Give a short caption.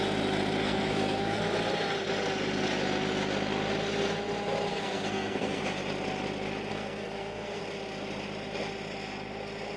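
Small tractor running a tractor-mounted forage harvester chopping maize for silage: a steady engine and cutter drone that fades gradually as the rig moves away.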